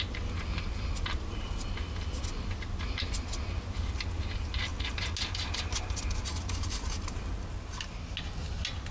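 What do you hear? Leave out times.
Gearbox drain plug being threaded back in by a gloved hand.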